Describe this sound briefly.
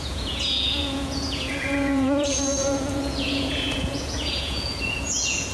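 Wood thrush singing its fluty, varied phrases one after another.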